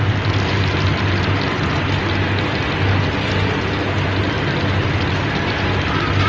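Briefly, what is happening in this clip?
Pot of potatoes in tomato sauce simmering, bubbling and crackling steadily over a low, even rumble.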